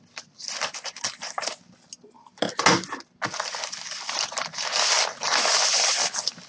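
Plastic mailer bag being cut with scissors and pulled open, its film crinkling and crackling. There is a sudden loud crack about two and a half seconds in, followed by a long stretch of steady crinkling as the bag is worked apart.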